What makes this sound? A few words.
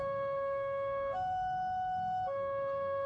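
crossing alarm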